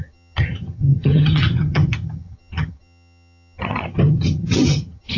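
Clicks and light knocks from hands handling a Sony VAIO laptop, in two short clusters about a second apart.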